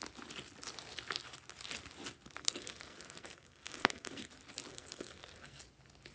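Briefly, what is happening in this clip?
A large mass of green slime mixed with foam beads being kneaded and squeezed by hand.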